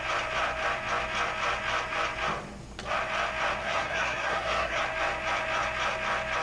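Camera rotor running as it pans the pole-mounted cameras: a steady, rhythmically pulsing mechanical buzz. It stops briefly about two and a half seconds in and starts again.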